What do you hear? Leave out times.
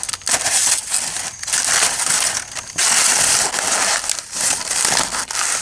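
Leather campus boot stepping on and crushing fast food garbage: clear plastic lids, takeout containers and paper wrappers crackling and crunching underfoot, with many sharp cracks of breaking plastic.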